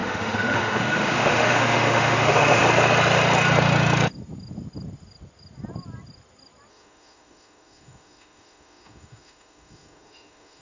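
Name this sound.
UTV engine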